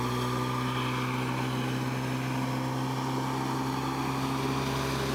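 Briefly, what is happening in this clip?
Outboard boat motor running at speed with a steady drone.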